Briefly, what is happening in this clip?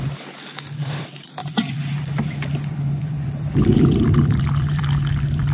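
Glasses and dishes clinking at breakfast, a scatter of sharp light clinks and knocks over a steady low hum.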